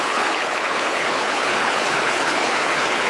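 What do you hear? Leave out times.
Audience clapping: a steady, even round of applause.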